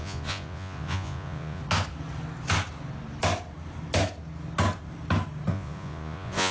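Meat cleaver chopping through a rack of lamb ribs on a wooden stump block: a series of about ten sharp chops, roughly one every two-thirds of a second at its steadiest, over a steady low hum.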